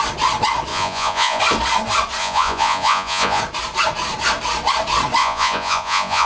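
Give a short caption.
Hand hacksaw cutting through a round metal bar clamped in a vice, in steady back-and-forth strokes with a ringing metallic rasp.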